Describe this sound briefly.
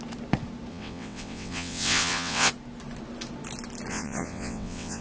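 Bedding fabric rustling as the sheets are handled.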